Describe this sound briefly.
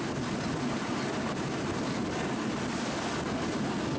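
Motorboat engines running steadily at speed, with water rushing and slapping against the hull as it crosses choppy waves.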